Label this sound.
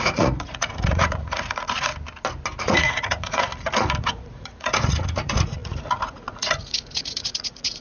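metal tools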